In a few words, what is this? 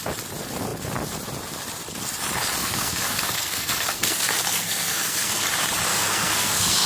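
wind noise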